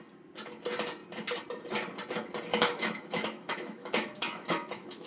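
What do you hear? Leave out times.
Socket ratchet wrench clicking as it cranks the bolt of a dimpling tool that draws a pipe coupling into a steel keg wall.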